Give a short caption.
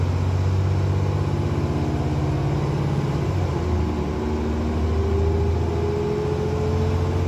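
Onboard a Transbus Trident double-decker bus under way, its diesel engine running under load. The engine note steps up and down through the gears.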